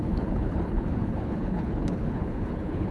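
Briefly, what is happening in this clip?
Belanger Freestyler soft-cloth automatic car wash heard from inside the car: spinning cloth and foam brushes scrub and slap against the body and windows over spraying water and machinery.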